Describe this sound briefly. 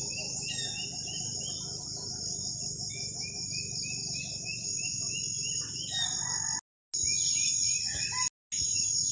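Steady high-pitched chorus of crickets or other insects.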